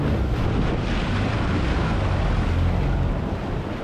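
Wind rushing over the microphone with the wash of water and waves, an even noise without any pitched sound.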